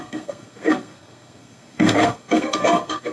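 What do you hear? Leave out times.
A metal spoon stirring in a glass measuring cup of hot water, scraping and lightly clinking against the glass, as gelatin is dissolved.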